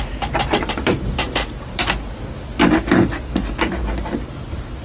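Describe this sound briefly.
Scattered light taps, clicks and scratches of a paintbrush, paint pots and a painted egg being handled on a tabletop.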